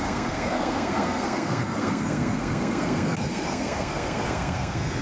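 Ocean surf breaking and washing through the shallows, with wind buffeting the microphone: a steady, loud rush with a heavy rumble underneath.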